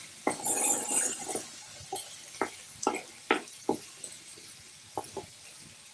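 Minced shallots scraped off a cutting board into a skillet with a knife, a brief sliding scrape, followed by about seven sharp clinks as the knife blade is tapped to knock off the clinging pieces.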